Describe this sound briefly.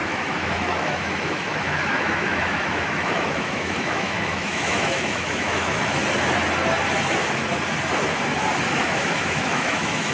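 Snack-food production line running: a loud, steady, continuous mechanical noise from the machinery and conveyors.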